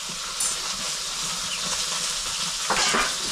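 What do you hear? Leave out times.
Oil sizzling in a metal karahi wok as pieces of dried buffalo meat fry, with scattered clicks and scrapes of a ladle.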